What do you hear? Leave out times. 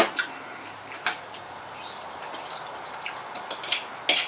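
Fork and knife clinking and scraping against a plate while food is cut, in a dozen or so short, irregular clicks.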